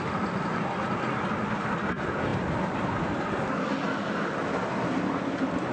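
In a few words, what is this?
miniature train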